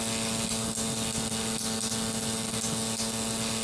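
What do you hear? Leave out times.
A Philcraft Jenny Wren miniature alcohol-fired vertical steam engine running.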